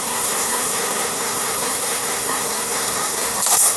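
Air compressor motor running with a steady drone, kicking in abruptly at the start. About three and a half seconds in, a pneumatic brad nailer fires once, a loud sharp double crack.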